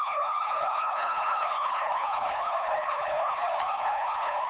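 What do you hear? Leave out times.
Police van sirens sounding together.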